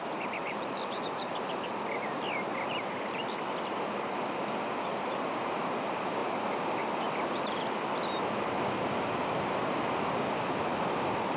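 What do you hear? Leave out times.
Steady rushing of floodwater over a monsoon-swollen waterfall.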